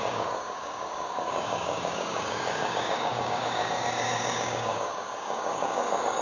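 1/14-scale RC hydraulic tracked loader (Cat 963D replica) running and turning: its sound module plays a steady simulated diesel engine, mixed with the whir of its electric drive and hydraulic pump.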